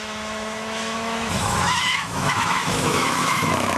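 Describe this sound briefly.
Rally car engines at full effort on a gravel stage: after a quiet start, an engine comes in suddenly, its pitch climbing in steps and dropping at each upshift as the car accelerates, over a hiss of tyres on gravel.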